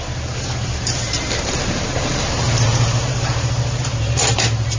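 Hands smoothing and folding cloth on a tabletop, with a few sharp clicks, the loudest about four and a half seconds in, over a steady low hum.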